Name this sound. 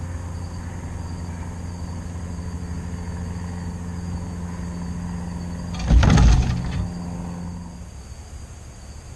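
engine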